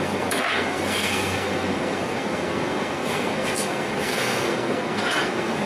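A barbell bench press, heard as a handful of short forced breaths and light metal clinks from the bar and plates, the sharpest about half a second in. Under them runs the steady hiss of an air conditioner.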